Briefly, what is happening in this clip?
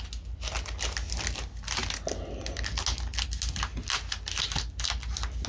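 Foil Pokémon booster pack wrapper crinkling and tearing as it is opened and handled, with many sharp crackles.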